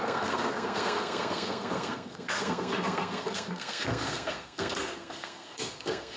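Caster wheels of a wheeled table-saw cart rolling over a concrete floor, a steady rumble for about four seconds, then a heavy thump and a few knocks as the cart is brought to a stop.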